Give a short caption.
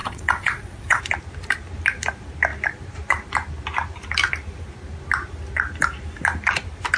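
Plastic Mega Bloks building blocks clicking and clacking as they are picked up, pressed together and rummaged through: many small sharp clicks.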